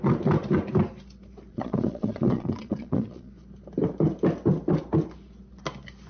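Raw sweet potato chunks thudding and tumbling inside a lidded glass Pyrex bowl as it is shaken hard by hand, coating them in honey, oil and spices. It comes in three bouts of rapid knocks, about four or five a second, with short pauses between.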